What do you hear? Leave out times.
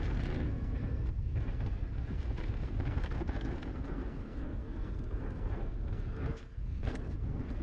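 Mountain bike ridden fast down a dirt singletrack: heavy wind rumble buffeting the camera microphone over steady tyre-on-dirt noise, with scattered knocks and rattles as the bike hits bumps.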